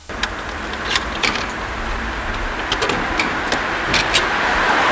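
Road traffic noise that starts abruptly and grows louder toward the end, with a few sharp clicks scattered through it.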